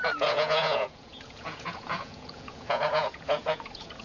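Domestic geese honking, one longer harsh call near the start and a couple of shorter ones about three seconds in.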